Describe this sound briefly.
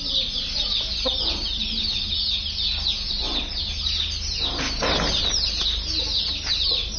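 Poultry coop sounds: a dense chorus of high, descending chirps runs throughout, with a few low clucks from Aseel chickens.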